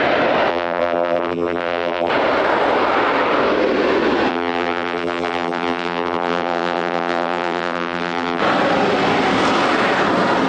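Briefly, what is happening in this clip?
Rolls-Royce Pegasus turbofan of an AV-8B Harrier II Plus jump jet running loudly and steadily, its tone slowly shifting and swirling.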